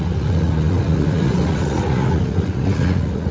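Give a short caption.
Several demolition derby cars' engines running and revving at once, their pitch rising and falling as they ram each other, with occasional sharp bangs of metal-on-metal collisions.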